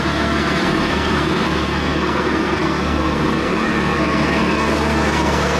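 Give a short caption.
Diesel engine of heavy road-construction machinery running steadily.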